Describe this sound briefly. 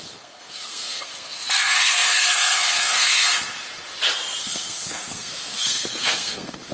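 GWR Manor class 4-6-0 steam locomotive.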